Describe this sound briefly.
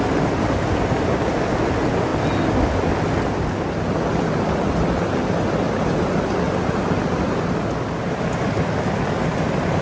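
Steady rain falling, an even unbroken wash of sound.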